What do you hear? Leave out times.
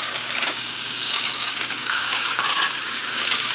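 Battery-powered light-up toy race cars running on a flexible plastic segmented track and over 3D-printed bump ramps: a fast, dense clicking and rattling of small wheels over the plastic track.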